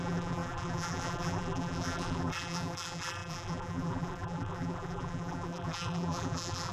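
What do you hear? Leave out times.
Stick arc welding on a steel cart frame.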